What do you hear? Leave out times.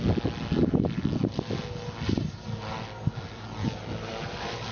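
Protos radio-controlled helicopter flying 3D aerobatics, its rotor and motor whine rising and falling in pitch with each manoeuvre.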